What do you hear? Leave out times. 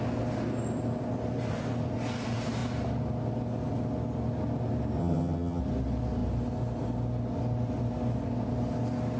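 Automatic churros-forming machine running.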